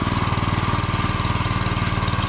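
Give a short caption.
MTZ-09N walk-behind tractor's single-cylinder petrol engine running steadily as the tractor drives along through grass.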